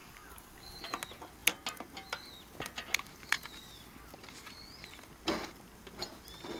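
Wood fire crackling with sharp pops, while a bird gives short high chirps several times. Near the end come two brief rustling scrapes as the oil lantern is handled.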